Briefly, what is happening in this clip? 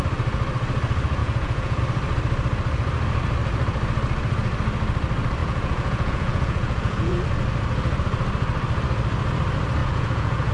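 Motorcycle engine idling steadily while the bike stands stopped.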